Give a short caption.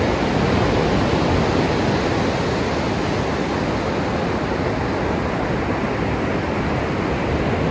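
Ocean surf breaking and washing up a sandy beach.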